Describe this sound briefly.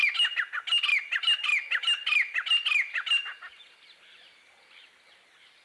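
Grey francolins calling.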